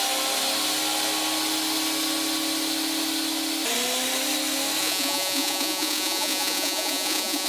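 Combination jointer-thickness planer running at full speed with a steady whine from its motor and cutterhead. About three and a half seconds in, the pitch dips briefly and recovers, with a stronger hiss after it, as a board goes into the thickness planer and is cut.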